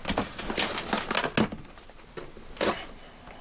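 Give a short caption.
Cardboard box being opened: packing tape picked at, slit and torn, with irregular scratchy scrapes and sharp knocks of the cardboard flaps.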